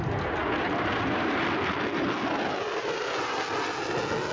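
Twin afterburning Pratt & Whitney F119 turbofans of an F-22 Raptor flying a demonstration pass: loud, steady jet noise with a slowly sweeping, phasing quality as the jet moves across.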